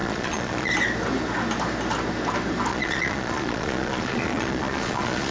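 Cockatiel giving two short chirps, about a second apart from the start and again about three seconds in, over scattered small clicks and crunches from a dog eating out of a plastic bowl.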